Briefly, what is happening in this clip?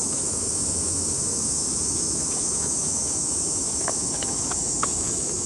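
Steady, high-pitched chorus of insects, with a few faint scattered clicks.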